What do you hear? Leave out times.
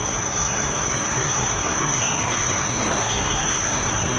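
Insects in the forest keep up a steady, high-pitched, unbroken drone on a single note over a broad background hiss.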